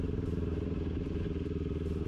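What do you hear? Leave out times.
Kawasaki Ninja 400's parallel-twin engine running under way at a steady cruise.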